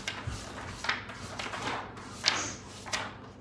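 Cookbook pages being flipped: a string of short papery swishes, roughly one every half second to second, the sharpest about two and a half seconds in.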